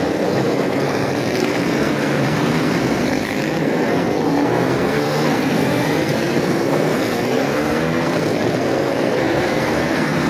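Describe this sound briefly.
A pack of small dirt-track racing motorcycles running flat out together, their engines revving up and down in many overlapping pitches as they lap a tight oval inside a large arched hall.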